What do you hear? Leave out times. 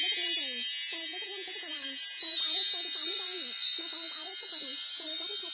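Wind chimes ringing, a dense shimmer of high tones.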